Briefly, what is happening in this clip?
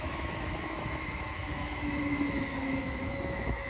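Mälartåg ER1 double-deck electric train running past along the platform: a steady rumble of wheels on rails.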